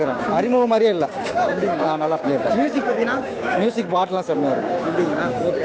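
A man talking close to the microphone, with the chatter of a crowd behind him.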